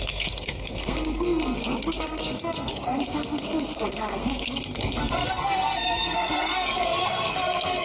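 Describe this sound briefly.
People's voices talking throughout.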